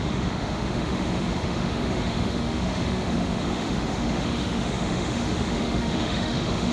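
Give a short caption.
Taiwan High Speed Rail 700T trainset pulling out of the station at low speed, running with a steady low hum over even rolling noise.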